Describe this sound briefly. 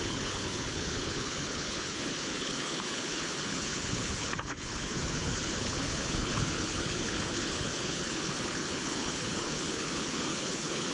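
Steady rush of a mountain stream and small waterfall pouring over rocks.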